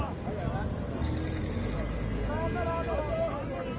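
Men's voices calling out, twice in short spells, over the steady low rumble of a vehicle engine running.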